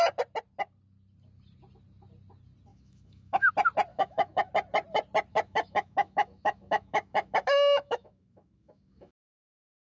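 Indian game chicken clucking in fast, even runs of about five clucks a second: a short run at the start and a longer one from a few seconds in. The longer run ends in a louder, drawn-out call near the end. A faint low hum sits underneath.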